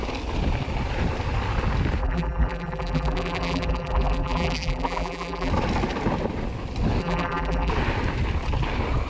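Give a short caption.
Mountain bike riding down a rough trail: wind rumbling on the camera microphone over tyre noise, with frequent clicks and rattles from the bike.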